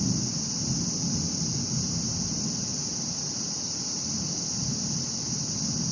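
Low, rolling rumble of distant thunder that swells and eases in slow waves, over a steady high hiss.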